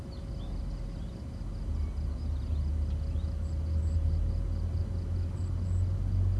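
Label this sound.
ambient rumble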